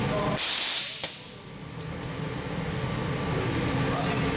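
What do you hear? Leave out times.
A CNC glass edge-polishing machine runs with a steady hum.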